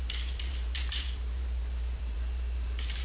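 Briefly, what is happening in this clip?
Computer keyboard keys tapped in short, scattered runs as a terminal command is typed, faint, over a steady low hum.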